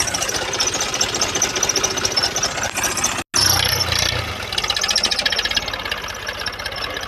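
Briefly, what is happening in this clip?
Fiat 500 Special tractor's diesel engine running steadily, heard close to the engine.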